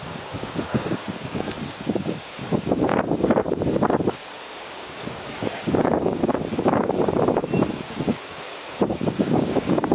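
Wind buffeting the microphone in irregular gusts, easing off briefly about halfway through and again near the end, over a steady high-pitched hiss.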